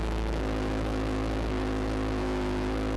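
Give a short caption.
Honda CBR 650F's inline-four engine, fitted with a very loud aftermarket exhaust, starting up and settling into a steady idle.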